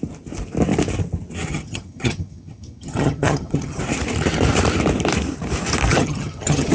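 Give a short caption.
Packaging being opened by hand.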